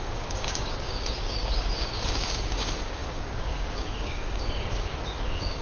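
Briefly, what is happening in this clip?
Woodland ambience: small birds singing in short chirping phrases on and off, with intermittent crunching of footsteps in dry fallen leaves.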